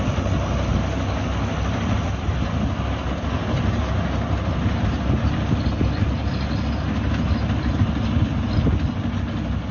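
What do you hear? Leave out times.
Tractor diesel engine running steadily under load, driving a front-mounted reaper binder through standing wheat. The binder's cutting and binding mechanism adds to the noise.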